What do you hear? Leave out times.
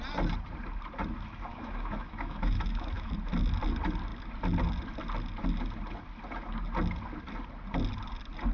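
Six-person outrigger canoe under way.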